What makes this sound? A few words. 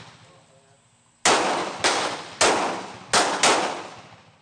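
revolver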